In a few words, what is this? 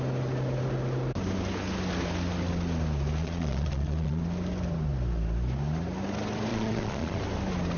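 vehicle engine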